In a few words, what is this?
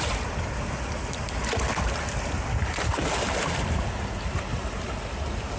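seal splash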